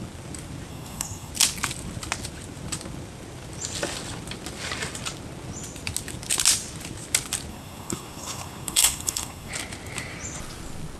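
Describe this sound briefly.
Campfire crackling as a dry grass and leaf tinder bundle catches.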